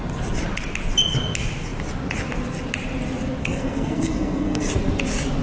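Chalk writing on a blackboard: a run of short taps and scratchy strokes as the letters are written, with a brief high chalk squeak about a second in.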